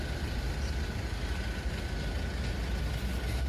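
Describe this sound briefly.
Road traffic at a level crossing.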